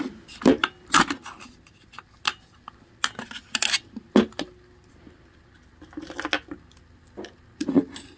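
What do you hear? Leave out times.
Unboxing noises.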